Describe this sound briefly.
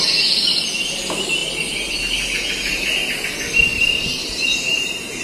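Recorded birdsong, many short chirps and calls, playing from a nature video through the interactive flat panel's speakers, with a few light taps.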